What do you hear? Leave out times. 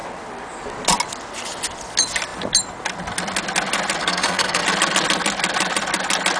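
Singer 99K hand-crank sewing machine stitching through denim.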